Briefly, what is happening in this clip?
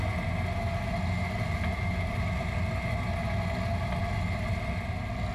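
A 2004 Watson 2500 CM foundation drilling rig running under load as its auger bores into the ground and is drawn back up full of soil.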